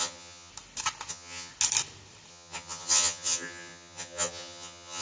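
Scattered light metallic clicks and scrapes of a screwdriver tip and the cam chain against the camshaft sprocket of a Hero Honda HF Deluxe engine, as the chain is eased onto the sprocket to set the valve timing.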